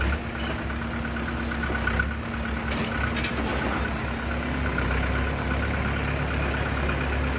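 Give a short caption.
Diesel tractor engines running under load while one tractor tows another out of deep mud.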